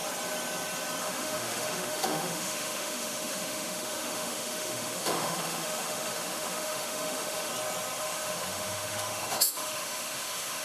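Sawmill machinery running with a steady hum, broken by three short knocks, the sharpest about nine and a half seconds in.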